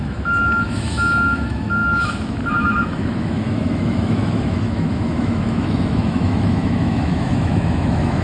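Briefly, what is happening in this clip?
Natural-gas Autocar ACX front-loader garbage truck manoeuvring, its reversing alarm beeping steadily over the engine's rumble, with a few short hisses.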